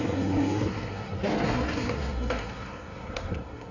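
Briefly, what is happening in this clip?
Two vehicles colliding: an engine speeds up.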